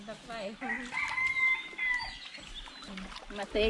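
A rooster crowing once: a single long, level call about a second in, lasting just over a second.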